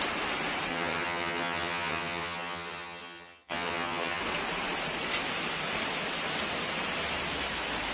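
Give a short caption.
Steady rain falling, with scattered drops ticking sharply on surfaces.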